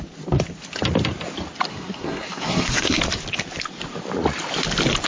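Handling noises aboard an inflatable boat: clothing and a landing net rustling, with irregular light knocks and taps against the boat.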